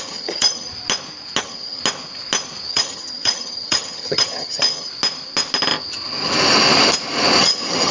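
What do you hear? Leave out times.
Hand forging.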